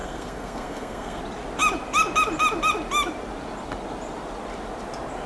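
Western gray squirrel giving an alarm call: a quick run of about seven short, sharp calls, starting a little under two seconds in and lasting about a second and a half.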